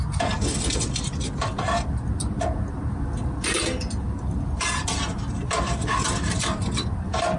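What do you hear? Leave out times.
Stainless steel camp stove parts and a metal tray clinking and knocking as they are handled and set down, in irregular sharp clinks, over a low steady rumble.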